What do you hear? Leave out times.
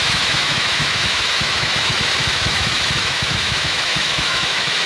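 Ground firework fountains (gerbs) spraying tall columns of sparks, a steady loud hissing rush with a rough rumble underneath.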